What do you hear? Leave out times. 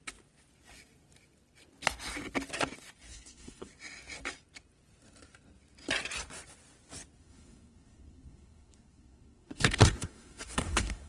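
Bengal cat pawing and clawing at a cardboard box and a strap toy pushed through a hole in it.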